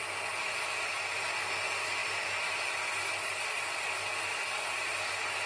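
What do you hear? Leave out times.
Bench grinder fitted with a sandpaper wheel.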